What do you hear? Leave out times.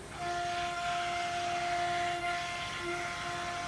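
CNC wood router with a linear automatic tool changer running.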